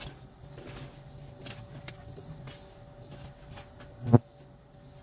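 Scattered light clicks and knocks, with one much louder thump about four seconds in, over a faint steady hum.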